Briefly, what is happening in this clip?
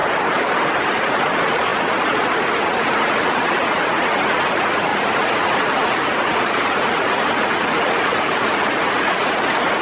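A car on the move: a steady, loud rush of wind and road noise that neither rises nor falls.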